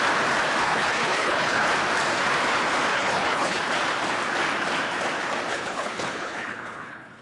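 A congregation applauding with many hands clapping at once, steady at first and dying away over the last two seconds or so.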